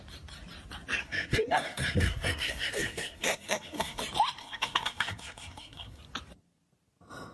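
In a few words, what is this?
laughter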